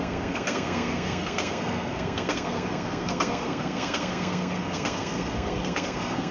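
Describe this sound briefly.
Chicken cutting machine running: a steady motor hum under the noise of its conveyor belt and rotating blades.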